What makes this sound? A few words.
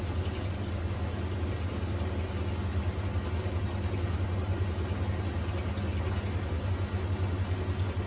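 washing machine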